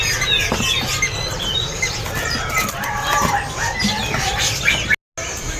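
Many caged songbirds chirping and whistling over one another, a dense chorus of short calls. The sound cuts out completely for a split second about five seconds in.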